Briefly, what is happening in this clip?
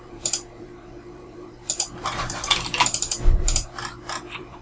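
Computer keyboard and mouse clicking in irregular bursts of quick taps, with short pauses between them, over a faint steady hum.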